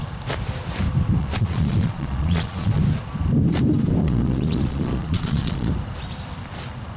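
Cleats stepping and scuffing on grass as a player circles his feet around a soccer ball in step-overs: scattered sharp clicks over a low rumble that swells about halfway through.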